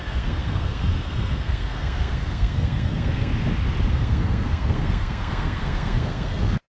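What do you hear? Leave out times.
Shallow surf washing over flat sand, with wind buffeting the microphone in a heavy low rumble.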